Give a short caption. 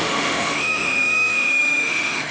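Hino truck's diesel engine held at high revs under heavy load as the truck climbs a muddy slope. A steady, high-pitched screaming whine sits over the low engine note and creeps slightly higher in pitch as the climb goes on.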